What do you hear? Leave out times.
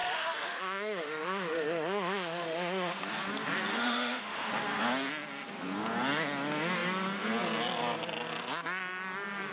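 Several motocross bikes racing, their engines revving up and down as they accelerate and shift through corners, overlapping one another.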